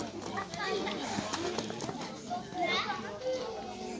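Children's voices talking and calling out over one another, with a high call about three seconds in.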